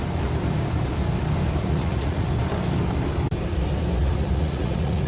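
Golf cart running with a steady low rumble.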